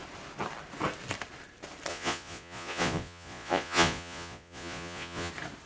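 Plastic bubble wrap crinkling and rustling as hands grip and lift it, in a run of irregular crackles.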